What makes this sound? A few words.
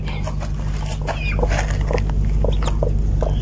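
chicks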